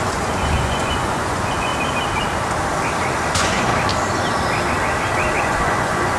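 Outdoor ambience: a steady rushing background noise with faint high bird chirps, and a single sharp click about three seconds in.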